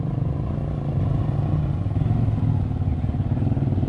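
Dirt bike engine running as the bike rides up a dirt road toward the listener, growing louder over the last couple of seconds as it comes close.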